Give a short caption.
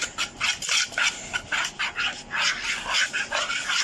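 Silicone spatula scraping and stirring thick chocolate batter in a plastic graduated pitcher.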